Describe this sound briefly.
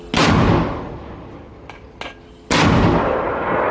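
Mortar fire.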